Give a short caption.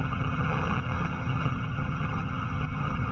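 Motorcycle engine running steadily at a cruise, with constant wind and road noise over the action camera's microphone.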